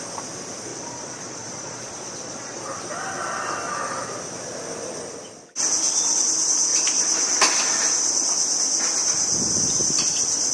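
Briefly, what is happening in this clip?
Steady high-pitched insect drone over wetland ambience.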